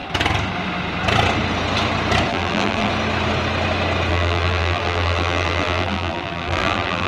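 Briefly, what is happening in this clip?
Swaraj 744 XT tractor's three-cylinder diesel engine running as it manoeuvres.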